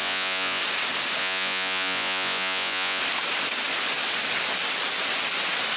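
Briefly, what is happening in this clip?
Small waterfall falling in two strands over rock into a shallow pool: a steady, even rush of splashing water.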